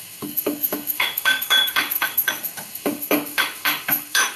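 Metal pestle pounding garlic, red chilli powder and salt into a paste in a small steel mortar: quick strikes about four a second, each with a ringing metallic clink, with a short pause about halfway through.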